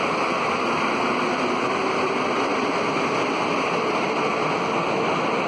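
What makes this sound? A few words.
metro train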